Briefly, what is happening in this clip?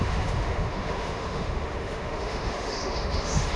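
Steady rolling rumble of a bicycle ride, with tyres on the path and wind on the microphone.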